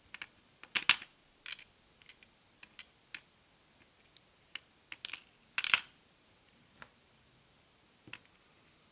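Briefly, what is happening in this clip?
Small metal parts of a Mul-T-Lock cylinder clicking and tapping as the lock is taken apart over a pinning tray: scattered sharp clicks.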